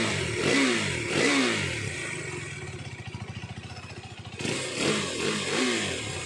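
KTM RC 390's 373 cc single-cylinder engine heard at its exhaust, idling and then blipped three times in quick succession before settling back to idle. It is blipped again two or three times about four and a half seconds in.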